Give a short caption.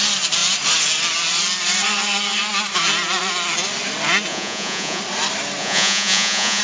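Several youth motocross dirt bikes racing on a dirt track, their engines revving up and down continuously as riders accelerate out of turns and back off over jumps.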